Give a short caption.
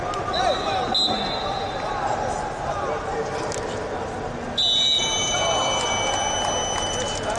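Referee's whistle in a large gym.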